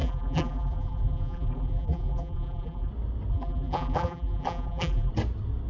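Sharp plastic clicks as a phone's plastic midframe cover is worked loose by hand and its clips snap free of the chassis. There are three clicks near the start, then a quicker run of five or six about three and a half seconds in.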